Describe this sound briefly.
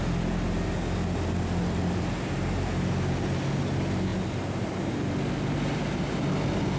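Bucyrus-Erie 1250 walking dragline walking on its feet.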